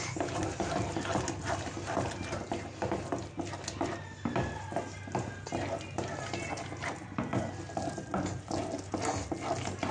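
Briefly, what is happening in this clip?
Metal spoon scraping and clicking irregularly against a metal pan as a thick egg-and-milk halwa is stirred continuously while it roasts in ghee.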